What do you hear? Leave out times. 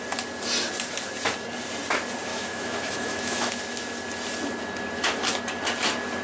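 Scattered clicks, taps and scrapes of a chef's knife against a plastic cutting board and the fish's bones while a skipjack tuna is filleted, over a steady high-pitched hum.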